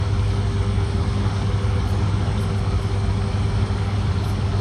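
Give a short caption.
Steady low machine hum with a faint higher tone held above it.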